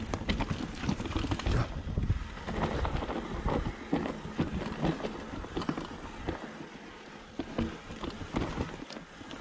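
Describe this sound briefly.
Mountain bike descending a rough trail: tyres crunching over stones and the bike rattling with constant quick knocks, over the rush of wind on the microphone.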